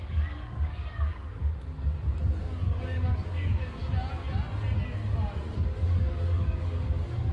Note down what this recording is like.
karnevalszug mit balkonanimateur in ratingen am rosenmontag, project: social ambiences/ listen to the people - in & outdoor nearfield recordings